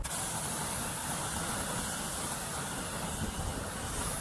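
Pressure washer spraying a steady, hissing jet of water onto a car wheel and tire, rinsing off the tire degreaser. It starts suddenly a moment in.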